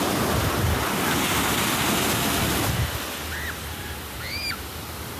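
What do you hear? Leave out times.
Ocean surf washing onto sand and rocks, with wind buffeting the microphone in gusts.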